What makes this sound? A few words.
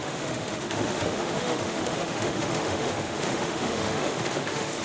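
rain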